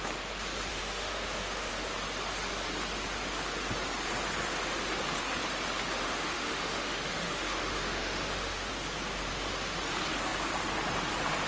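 Steady rushing of falling water, an even roar with no breaks.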